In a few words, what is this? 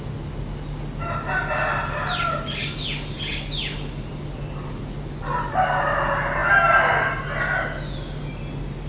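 rooster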